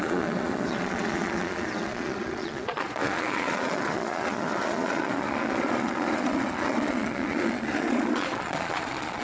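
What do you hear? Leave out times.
Skateboard wheels rolling over rough asphalt in three long runs, with sharp clacks of the board hitting the ground where runs start and end.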